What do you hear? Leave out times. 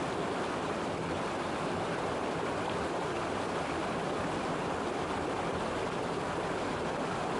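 Running water: a steady, even rush with no breaks or changes.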